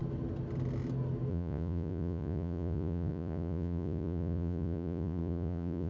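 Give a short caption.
ATR 72-600 cabin noise from its Pratt & Whitney PW127 turboprop engines and six-bladed propellers at taxi power.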